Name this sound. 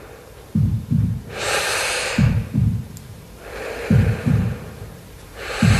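heartbeat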